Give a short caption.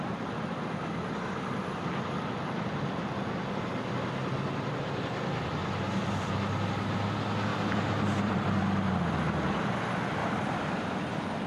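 Semi trucks driving past on a road. A car-carrier rig rolls by, and after an abrupt break a tractor-trailer turns through the intersection and pulls past.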